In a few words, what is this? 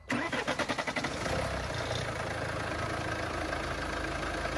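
diesel engine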